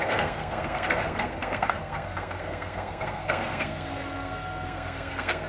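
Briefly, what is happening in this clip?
A distant crane's diesel engine running steadily as it picks up demolition debris from a dry kiln and loads it onto a truck.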